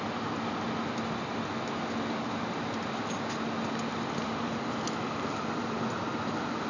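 Steady city street traffic noise, with a low steady hum under it.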